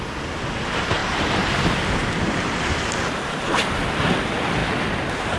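Ocean surf breaking and washing, with wind buffeting the microphone in a steady low rumble.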